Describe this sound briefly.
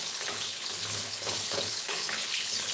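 Cubed carrots and potatoes sizzling and crackling as they fry in hot oil in a pan, a steady hiss dotted with small pops.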